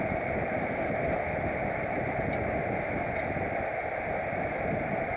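Steady rush of wind over a helmet-mounted camera's microphone while riding a road bike at speed.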